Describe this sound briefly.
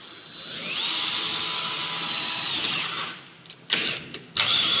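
Cordless drill drilling into a sliding door's metal frame.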